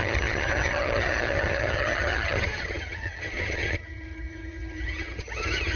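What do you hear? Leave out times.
Electric motor and gear drive of an RC rock crawler whining steadily as it crawls over rocks and leaves, picked up by a camera mounted on the truck, with rumble and knocks from the rough ground.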